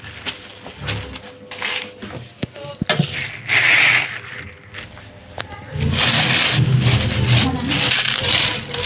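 Plastic bag and sachet packaging rustling and crinkling as they are handled, with a few sharp clicks, busier in the second half.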